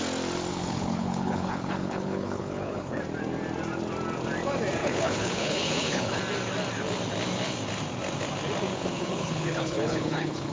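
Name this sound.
motorcycle engine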